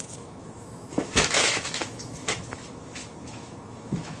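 Grocery packages being handled and set down: a few light clicks and knocks, with a brief rustle of plastic packaging about a second in.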